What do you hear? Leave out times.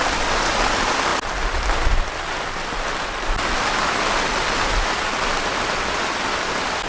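Heavy rain falling steadily on a tent.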